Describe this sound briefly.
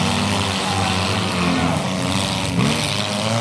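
Several demolition derby car engines revving at once, their pitch rising and falling again and again as the cars accelerate and back off.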